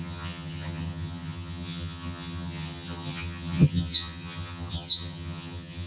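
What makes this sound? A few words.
white-eye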